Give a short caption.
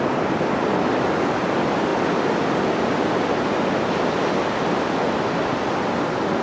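Sea surf breaking on the beach: a steady wash of waves that swells and eases slightly.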